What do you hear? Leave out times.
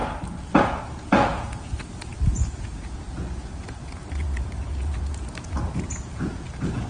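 Chipmunk working a whole peanut in its shell against its teeth and claws. Sharp scratchy scrapes on the shell.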